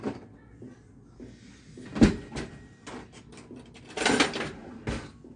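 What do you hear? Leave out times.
Kitchen handling sounds.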